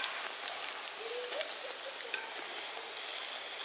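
Donuts frying in hot oil in a cast-iron pan, a steady sizzle, with a few sharp clicks of a metal spoon against the pan as they are lifted out, most of them in the first half.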